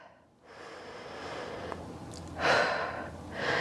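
A woman breathing deeply: a slow, quiet inhale through the nose, then a louder exhale out through the mouth starting about two and a half seconds in.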